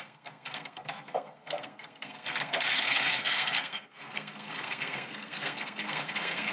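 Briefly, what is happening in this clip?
Vevor MX-S716G mini metal lathe running under power, driving its carriage through the change gears to cut a thread: a steady machine hum with several pitches.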